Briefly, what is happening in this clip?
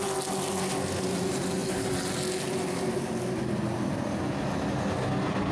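A pack of short-track race trucks running at racing speed, their engines getting louder and softer as the field comes past and goes round the track.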